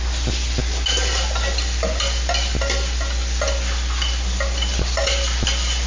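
Spatula scraping the last of the custard out of a stainless steel double-boiler pan, a run of wet scrapes with light clicks against the metal.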